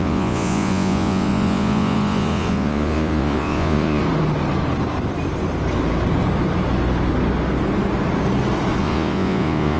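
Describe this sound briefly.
Heavy diesel tractor-trailer trucks and cars passing close by in street traffic, the truck engines running loud with their pitch shifting as they pull through.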